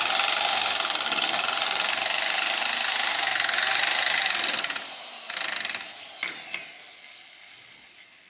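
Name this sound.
electric drill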